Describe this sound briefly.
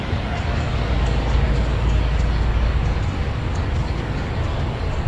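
Boeing 737-800's CFM56 turbofan engines running as the airliner rolls out and slows on the runway after landing: a steady, low rumble.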